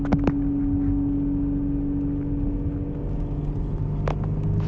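Inside a moving car: steady engine and road rumble with a held hum, and a few short sharp clicks about a third of a second in, again after four seconds, and just before the end.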